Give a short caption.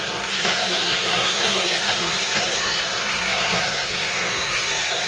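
Electric stick blender running submerged in raw soap batter of oils and lye solution, a steady motor whine churning the liquid as it is blended toward emulsion.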